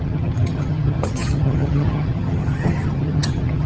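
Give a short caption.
Rubber squeegee dragging silkscreen ink across a stencil screen's mesh, a soft steady scraping over room noise.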